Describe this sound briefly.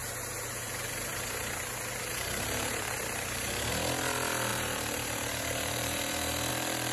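One-cylinder LEGO butterfly vacuum engine running fast.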